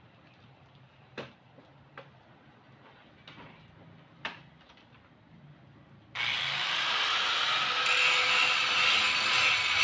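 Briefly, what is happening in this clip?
A few light knocks.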